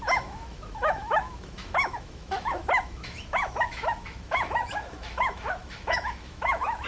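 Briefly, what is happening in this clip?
A litter of very young puppies yipping and crying.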